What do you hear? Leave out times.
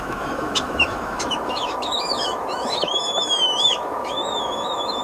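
Caged mink squealing.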